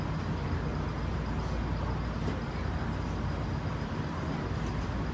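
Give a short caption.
Steady low hum and rumble inside an electric trolley car, with no distinct single sounds standing out.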